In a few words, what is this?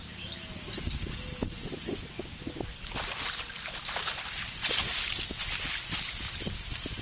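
fish splashing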